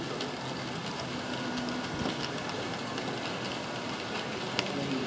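HO-scale model trains running on a layout: a steady whir of small electric motors and wheels rolling on the rails, with a single click near the end.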